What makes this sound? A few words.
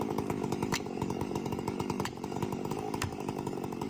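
chainsaw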